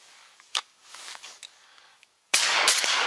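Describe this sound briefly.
Shotgun fire at a flying duck.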